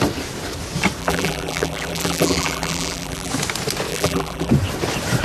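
A small boat being paddled: irregular splashes of paddle strokes in the water and sharp knocks of the paddle against the hull.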